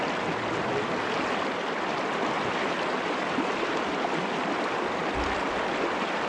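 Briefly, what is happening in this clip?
Shallow freestone stream running fast over rocks through a riffle: a steady, even rush of water.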